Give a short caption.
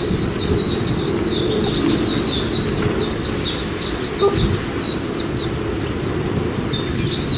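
A small songbird singing long runs of fast, high twittering notes.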